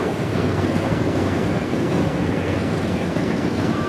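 Engines of a field of hobby stock race cars running together around a dirt oval, a loud, steady, unbroken drone.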